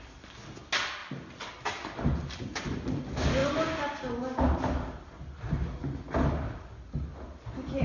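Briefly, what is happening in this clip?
Irregular knocks, thumps and rattles from handling a thin aluminium sheet clamped between long wooden boards while it is squeezed into a bend, with low talk in between.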